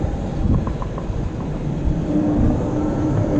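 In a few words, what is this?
pendulum ride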